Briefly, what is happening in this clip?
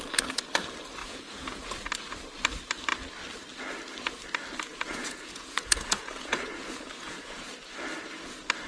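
Rockrider AM 100S mountain bike riding over a rough forest trail: tyres rolling on dirt and stones.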